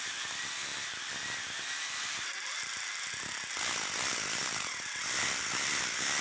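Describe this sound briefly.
Red corded electric drill boring into the ceramic tile and concrete of a stair step, a steady grinding with a high squealing whine from the bit.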